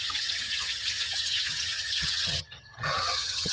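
Stuffed bitter gourd pieces sizzling and crackling as they shallow-fry in hot oil in a kadhai, a steady hiss with small pops, cut off briefly about three-quarters of the way through.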